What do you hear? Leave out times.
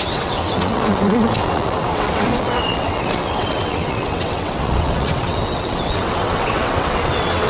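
Bees buzzing steadily, with short bird chirps now and then.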